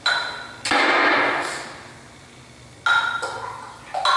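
A glass pitcher clinking against the rim of a drinking glass a few times as water is poured in, each clink leaving a short ringing tone; the loudest comes about half a second in.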